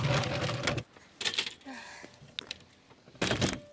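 A low rumble for about a second and a half that cuts off abruptly, then scattered knocks and clatters of a folding table being set up on paving, the loudest about three and a half seconds in.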